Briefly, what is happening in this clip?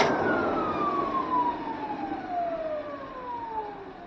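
NSS Mustang 1500 electric floor burnisher running with its pad on vinyl composition tile.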